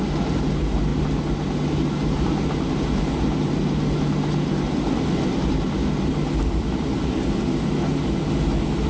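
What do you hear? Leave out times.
Boeing 737-800's CFM56-7B jet engines running at idle as the airliner taxis after landing, heard from inside the cabin: steady engine noise with a low hum.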